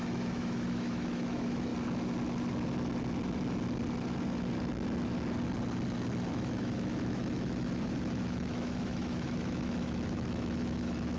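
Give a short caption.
P-51 Mustang's Packard Merlin V-12 engine and propeller running at a steady cruise drone, heard from inside the cockpit.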